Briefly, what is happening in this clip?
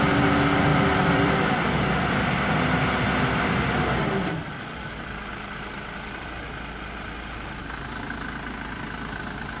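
Truck-mounted loader crane running, its diesel engine held at raised revs with a steady pump whine while the boom works.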